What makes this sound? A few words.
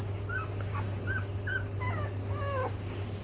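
puppy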